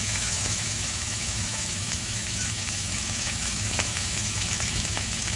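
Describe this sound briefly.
Beef striploin steaks searing in hot oil in a cast iron skillet.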